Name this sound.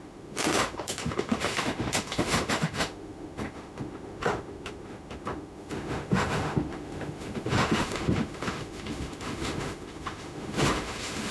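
rustling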